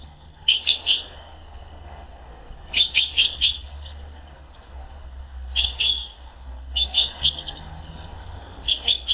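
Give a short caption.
Female chaffinch calling.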